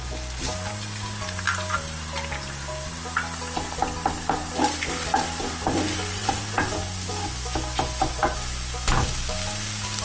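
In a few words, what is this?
frying food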